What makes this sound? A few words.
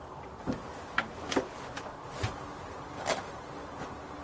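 handling noise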